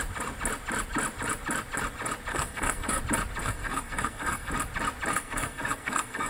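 Jeweller's piercing saw with a fine blade cutting a brass blank by hand, a rasping stroke about four times a second in a steady rhythm.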